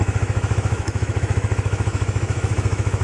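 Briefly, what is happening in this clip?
Motorcycle engine idling steadily with an even low hum, freshly started at the first press on a healthy battery.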